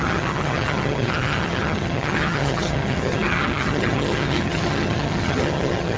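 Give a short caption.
Loaded freight train of open-top hopper cars rolling steadily past close by: steel wheels running on the rail with a continuous rumble and repeated clicking over the rail joints.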